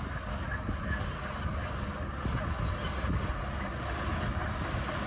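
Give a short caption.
Small Mitsubishi BD2G crawler bulldozer's diesel engine running under load, with its steel tracks clanking and rattling as it pushes earth and rock.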